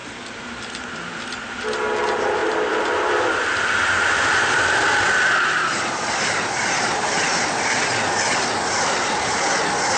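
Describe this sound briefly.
A train passes at speed without stopping.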